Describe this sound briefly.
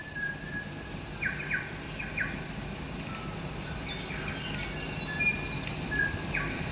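Birds chirping in short, scattered high notes, some in quick pairs, over a faint steady background noise.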